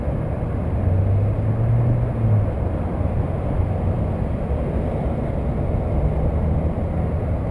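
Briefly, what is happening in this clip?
Cars driving past at low speed, their engines and tyres making a steady rumble, with wind on the microphone.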